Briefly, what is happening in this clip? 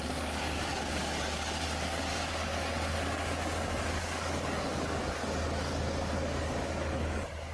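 Bulldozer's diesel engine running steadily with a low drone as it works.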